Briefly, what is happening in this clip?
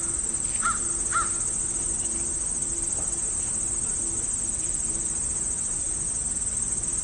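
Steady high-pitched chorus of insects in a late-summer meadow. A bird gives short calls over it.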